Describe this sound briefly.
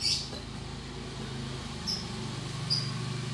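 Small birds chirping.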